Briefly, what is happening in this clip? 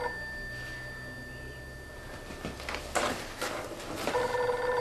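A telephone ringing in a repeating cadence.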